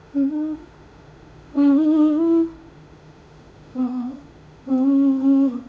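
A woman humming a short tune: four notes, the first and third short, the second and last held for about a second.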